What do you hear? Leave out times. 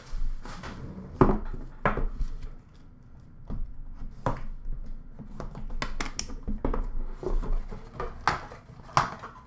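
Hands unwrapping and opening a sealed hockey card hobby box: plastic wrap and cardboard packaging handled, with scattered light clicks, taps and short rustles.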